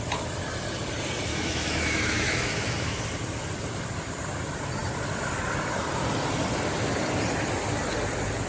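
Road traffic noise beside a wide city road, over a steady low rumble: a vehicle sweeps past about one and a half to two and a half seconds in, and another fainter pass follows around four and a half to six and a half seconds in.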